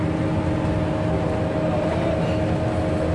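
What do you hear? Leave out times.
Steady engine rumble with a constant droning hum, heard from inside a moving passenger vehicle's cabin.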